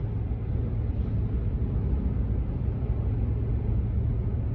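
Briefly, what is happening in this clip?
Steady low rumble of tyre and road noise inside a moving car's cabin at speed.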